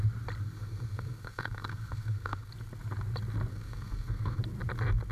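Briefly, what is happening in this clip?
Wind buffeting the microphone of a camera mounted on a windfoiling rig: a steady low rumble, with scattered short knocks.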